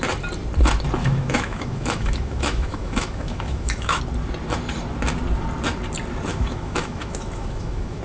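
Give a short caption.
Close-miked crunching and chewing of crisp raw salad, red cabbage and lettuce, eaten by the spoonful.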